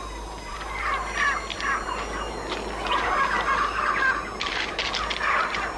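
A flock of domestic turkeys calling, many short overlapping yelps and squawks that grow busier from about half a second in.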